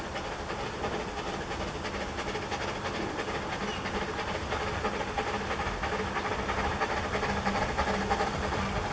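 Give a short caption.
Narrow-gauge steam locomotive approaching with its train, its exhaust hissing and puffing over the running of the wheels, growing steadily louder as it draws near.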